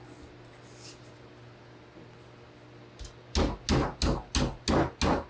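Hammer pounding a sheet-metal edge over to fold it flat: about seven sharp blows, roughly three a second, starting about three and a half seconds in after a quiet stretch.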